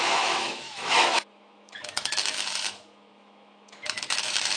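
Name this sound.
MIG welder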